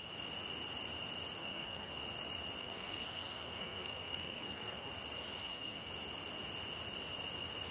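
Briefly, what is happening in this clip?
Crickets trilling in a steady night chorus.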